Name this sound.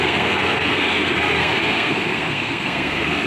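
truck engine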